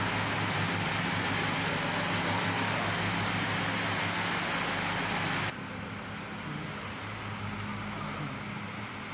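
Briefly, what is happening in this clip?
Olive oil mill machinery running: a loud, steady mechanical noise with a low hum.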